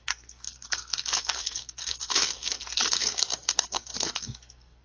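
Shiny foil trading-card pack being torn open and its wrapper crinkled by hand: a dense crackle of crinkling and tearing that builds about a second in, is loudest in the middle, and dies away near the end.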